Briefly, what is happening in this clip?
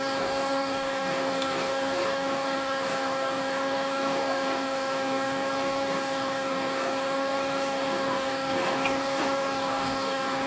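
Small egg incubator's fan motor running with a steady electric hum made of several held tones, with a few faint clicks scattered through it.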